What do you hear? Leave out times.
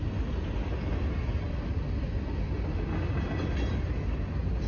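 Freight cars of a manifest train (covered hoppers and tank cars) rolling past at a grade crossing: a steady rumble of steel wheels on the rails with some wheel clatter.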